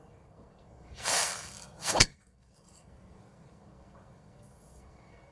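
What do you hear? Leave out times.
A golf driver swung through with a swish.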